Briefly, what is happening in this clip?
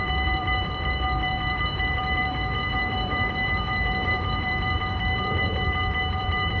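Warning bells of a Dutch automatic half-barrier level crossing ringing continuously, a steady ringing of several tones, sounding while the barriers are down for an approaching train.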